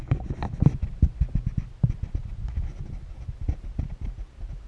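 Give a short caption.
Camera handling noise: irregular knocks, bumps and rubbing on the microphone of a camera being moved and set down, over a low rumble.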